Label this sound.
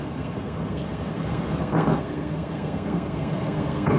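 tumble dryer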